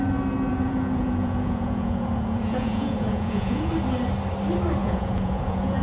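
Light rail train running, heard from inside the front car: a steady loud rumble with a constant hum, the hum shifting lower about two and a half seconds in.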